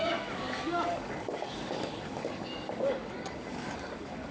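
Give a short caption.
Several voices calling out and shouting around a soft tennis court.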